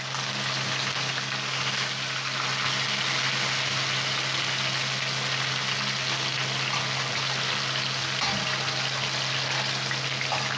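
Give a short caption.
Raw mutton pieces sizzling in hot oil on a flat iron tawa griddle.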